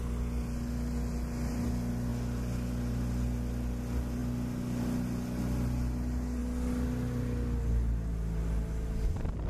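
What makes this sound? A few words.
boat engine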